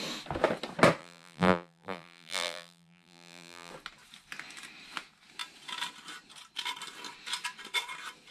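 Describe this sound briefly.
Metal pick scraping dry carbon buildup out of the port of a Honda 2.2 diesel's EGR valve, with irregular scrapes and sharp clinks of metal on metal.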